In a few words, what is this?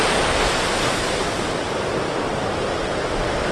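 ocean surf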